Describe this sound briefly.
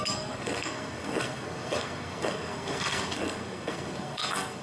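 Metal spoon clinking against glass bowls of salsa while tortilla chips are handled and crunched, a scatter of sharp clicks and crunches.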